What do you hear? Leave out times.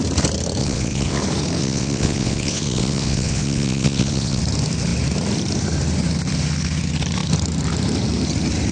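A long procession of cruiser motorcycles riding past in a continuous, loud, overlapping engine rumble, with brief louder spikes scattered throughout.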